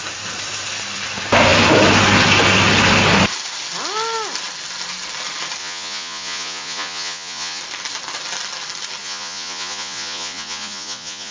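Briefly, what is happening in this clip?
Shrimp frying in hot oil in a frying pan.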